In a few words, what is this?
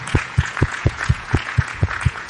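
applause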